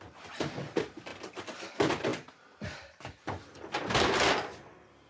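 Knocks and clunks of wooden boxes, cupboard doors and small objects being opened, picked up and set down while a room is rummaged through, with one sharp knock a little under two seconds in and a longer, louder clatter about four seconds in.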